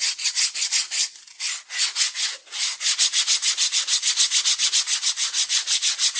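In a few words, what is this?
sanding block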